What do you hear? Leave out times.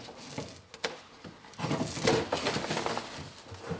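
Hands rubbing and pressing a sheet of Rexine leathercloth onto a glued wall panel, with irregular rustling and scraping strokes as the sheet is smoothed down and lifted at the edge.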